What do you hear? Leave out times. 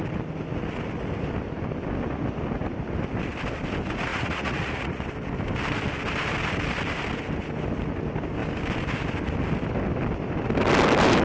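Motorcycle riding at speed.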